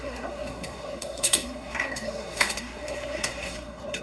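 Light clinks and taps of a metal fork against a plate as someone eats, a handful scattered irregularly, over a faint steady hum.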